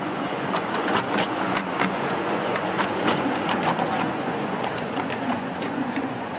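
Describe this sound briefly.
Miniature steam locomotive hauling a ridden train of small wagons along a ground-level track.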